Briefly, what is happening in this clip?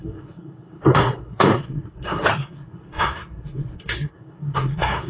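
Lumps of wood charcoal clacking and clinking against each other as they are handled in a sack: a string of sharp, separate knocks.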